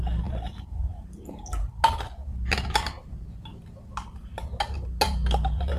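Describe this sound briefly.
Irregular clicks, taps and small splashes as pickled plums are shaken and scooped from a plastic jar and drop one by one into a pot of water, over a low steady rumble.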